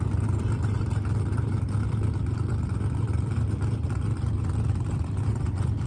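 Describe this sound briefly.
Fox-body Ford Mustang drag car's engine running with a steady, loud low drone at the starting line.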